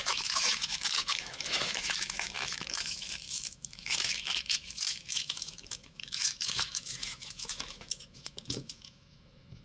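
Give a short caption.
Paper wrapper of a euro coin roll being torn open by hand.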